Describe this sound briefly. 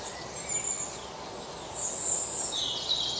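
Outdoor nature ambience: birds chirping over a steady background hiss.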